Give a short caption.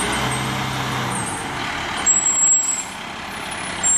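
Aerial ladder fire truck's diesel engine running as the truck pulls away and turns, the pitch rising as it works.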